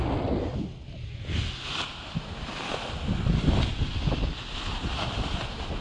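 Airflow rushing over the microphone of a paraglider pilot in a stall attempt on an Ozone Buzz Z6 wing. The rush drops off about a second in, then comes back with a brighter hiss and many short crackles, as the stalled canopy's fabric flutters.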